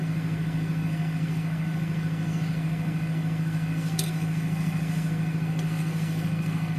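A steady low hum with two faint clicks, the first about four seconds in and a second near six seconds.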